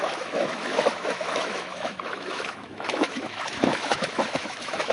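A German Shepherd puppy splashing through shallow lake water: a run of irregular splashes, one after another.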